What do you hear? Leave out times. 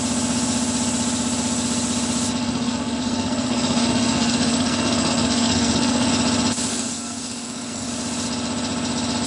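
Gravity-feed spray gun hissing as acrylic primer is sprayed onto a car door: several short bursts.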